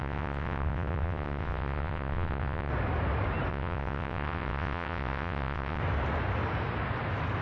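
Steady low rushing rumble of lake water churning with broken chunks of glacier ice just after a glacier's ice bridge has collapsed into it, with no distinct crashes.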